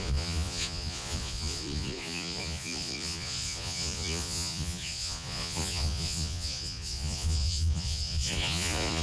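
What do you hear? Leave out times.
Steady high-pitched insect chirring over low rustling and rumbling from a herd of elephants milling and grazing close by.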